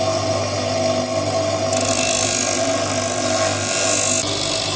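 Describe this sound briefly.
Bench grinder running with a polishing wheel: a steady motor hum, with the hiss of the old pickaxe's steel head rubbing on the spinning wheel swelling and easing as it is pressed on and moved about.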